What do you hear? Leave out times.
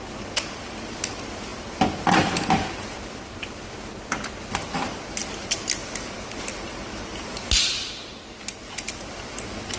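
Black plastic housing of an old steering-column clock spring being pried and snapped apart with pliers: irregular sharp cracks, snaps and clicks, some loud, spread unevenly throughout.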